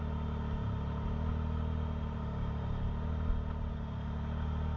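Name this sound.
UTV engine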